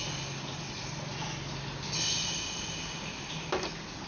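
Two short bursts of soft hissing, the second about two seconds in, then a single sharp click near the end, over a faint low hum.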